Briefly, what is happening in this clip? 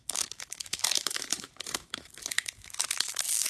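A foil Pokémon booster pack wrapper crinkling and tearing open.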